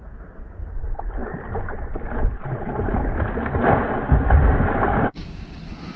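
Water splashing as a hooked fish thrashes at the surface of a pond near the bank, with a low rumble under it. The splashing grows louder about half a second in and breaks off suddenly about four and a half seconds in, followed by quieter water sounds.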